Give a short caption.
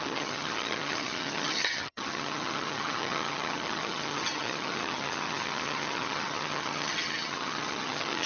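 Blacksmith's small hammer tapping lightly on a small hot steel figurine piece on the anvil.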